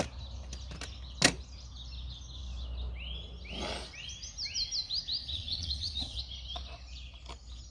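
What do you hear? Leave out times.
Several small birds singing, with quick repeated trilling phrases over a low steady rumble.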